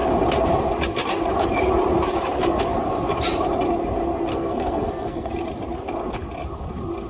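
7¼-inch gauge electric miniature locomotive running along its track, a steady motor hum with scattered clicks from the wheels on the rails, getting gradually quieter.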